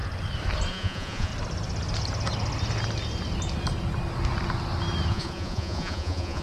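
Birds chirping and calling at dawn, many short scattered calls, over a low steady rumble.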